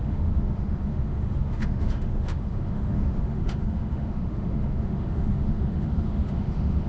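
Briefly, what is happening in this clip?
Steady low rumble of a car driving on the road.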